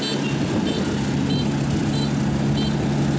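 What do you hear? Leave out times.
Rice combine harvester's diesel engine running steadily while harvesting in a wet paddy.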